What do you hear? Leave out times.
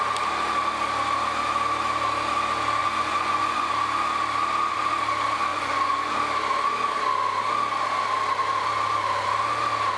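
2019 Yamaha Niken's 847 cc three-cylinder engine starting up and settling straight into a steady idle.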